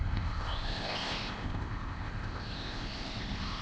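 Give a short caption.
Electric RC car driving over concrete, picked up by a camera mounted on the car: a continuous low rumble of tyres and vibration.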